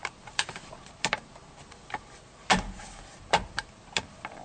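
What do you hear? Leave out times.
Irregular plastic clicks from the steering-wheel horn pad of a Suzuki Katana being pressed many times, with no horn sounding.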